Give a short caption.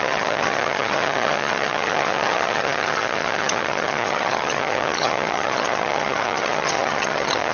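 A steady rushing hiss, like rain, holds level throughout, with scattered faint clicks from chewing.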